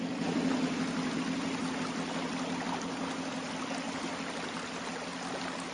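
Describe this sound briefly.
RC rock crawler wading through a rushing stream: the steady whine of its electric motor and gears under the sound of rushing, splashing water. The whine shifts in pitch a few times as the throttle changes.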